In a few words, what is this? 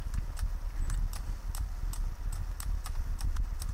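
computer mouse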